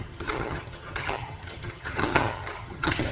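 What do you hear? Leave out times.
Irregular clicks, taps and rustles of hands handling and connecting electrical wires at the terminals of a wiring board, over a steady low hum.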